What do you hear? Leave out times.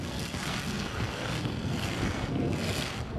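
Engines of several demolition derby cars running loudly together in a dense, steady din.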